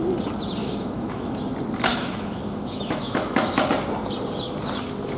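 Outdoor ambience with small birds chirping and a few sharp taps, the loudest about two seconds in and a short run of them around four seconds.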